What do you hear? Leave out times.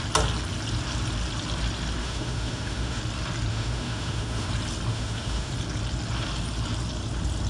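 Chicken pieces sizzling steadily as they brown in hot oil in a frying pan.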